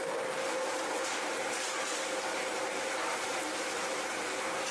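Steady machinery noise in a fish-processing workroom, with a constant hum and a few brief high scrapes.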